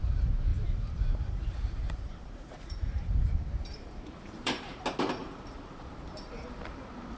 Flughafen Berlin-Tegel, Flughafen Tegel, Berlin, Deutschland - airport check in
queue for check in at Tegel Airport. A perfect choir piece, in fact.